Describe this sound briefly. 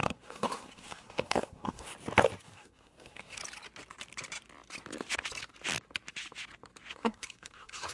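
Hands working the lid off a GoPro camera's packaging box: irregular rustling, scraping and clicking of the box and its inserts.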